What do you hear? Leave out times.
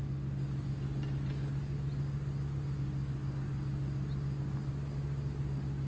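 A steady, unchanging low mechanical hum.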